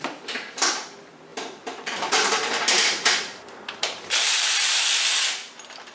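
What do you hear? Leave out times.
Hand tools clicking and clanking against metal engine parts while bolts on the V8's valve cover and cylinder head are worked loose, in irregular knocks and rattles.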